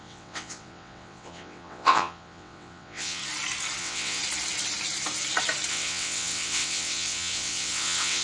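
A single sharp clack a little under two seconds in, then a raw tanigue (Spanish mackerel) steak is laid into hot garlic butter in a frying pan and a steady sizzle starts at once, growing slightly louder near the end.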